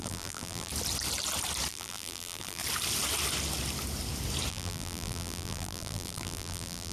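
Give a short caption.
Water lapping and sloshing in a shallow lake margin, with small splashy clicks, over a steady low rumble of wind on the microphone.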